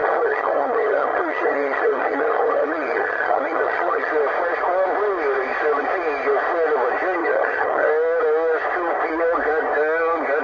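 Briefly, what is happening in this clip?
Long-distance skip transmission from a Virginia station heard through a Cobra 148GTL CB radio's speaker: a man's voice, thin and narrow-band, too garbled for words to be made out, with more than one voice seeming to run at once.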